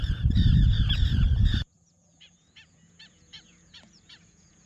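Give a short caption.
Wild birds calling: rapid short repeated calls.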